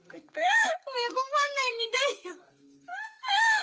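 A woman's high-pitched voice in several drawn-out, pitch-bending utterances, with a short pause about three seconds in.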